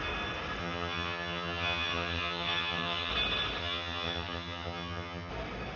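Model passenger train running along the layout's track behind a steam-style locomotive, heard over the steady noise of a busy train-show hall.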